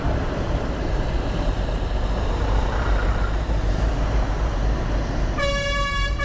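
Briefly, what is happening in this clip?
A vehicle horn honks among slow traffic on a hill road.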